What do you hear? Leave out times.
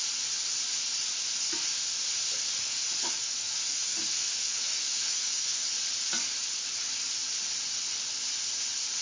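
Saltfish, onions, sweet peppers and scallion sizzling steadily in a frying pan, with a spatula stirring through it and giving short faint scrapes and taps against the pan now and then.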